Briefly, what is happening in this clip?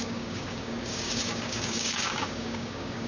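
Crackling ball firework going off.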